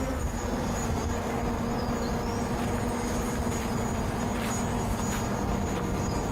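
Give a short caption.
DJI Mavic Pro quadcopter flying overhead, its propellers a faint, steady buzz.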